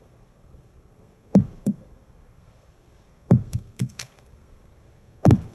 Sound effects > Natural elements and explosions
Falling cone to the ground